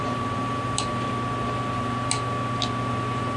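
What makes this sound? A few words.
computer mouse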